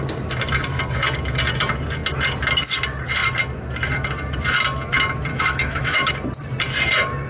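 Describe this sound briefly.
Hand socket ratchet clicking in quick runs while backing off a 13 mm exhaust clamp bolt, with small metal clinks of the tool.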